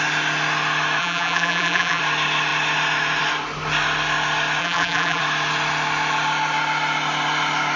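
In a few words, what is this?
car burnout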